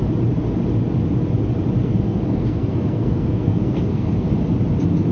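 Steady, loud low rumble of a passenger aircraft's cabin noise, heard from a window seat.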